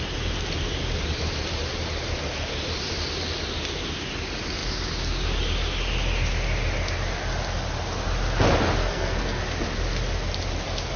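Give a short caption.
Thunderstorm: steady rain hissing.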